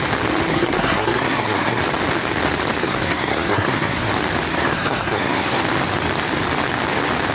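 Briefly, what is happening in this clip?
Heavy rain pouring steadily, mixed with the rush of muddy floodwater tumbling over rocks.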